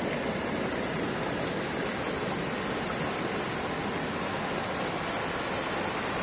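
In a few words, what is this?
river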